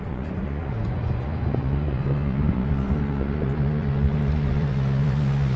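Small boat's outboard motor running as the boat pulls away, a steady low hum that drops out near the end, over a low wind rumble on the microphone.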